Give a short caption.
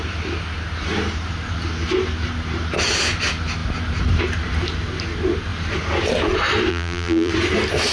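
Clear plastic tub knocking and scraping on a hard floor as a kitten, its head inside the tub, pushes it about: irregular hollow knocks and scuffs.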